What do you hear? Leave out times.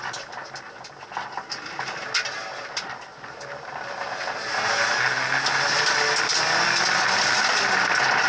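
Hyundai Accent rally car heard from inside the stripped cabin while driven hard on a dirt stage: the engine runs at speed under constant rattling and clicking.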